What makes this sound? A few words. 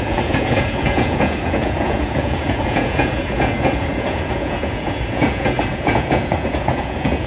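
freight train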